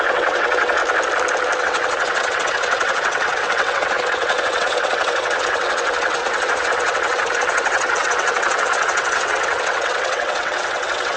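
Battery-powered light-up toy gun firing continuously: a steady, rapid rattling buzz.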